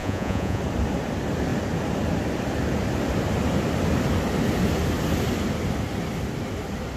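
Sea waves washing on a rocky shore, a steady rush that swells a little midway, with wind buffeting the microphone.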